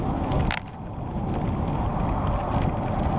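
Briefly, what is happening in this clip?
Wind rushing over the microphone of a camera riding on a moving bicycle, mixed with a steady rumble and many small rattling clicks from the ride.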